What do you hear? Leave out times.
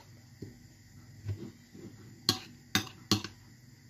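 A red onion being grated by hand on a flat grater: fast, even rasping strokes in four long runs with short pauses between.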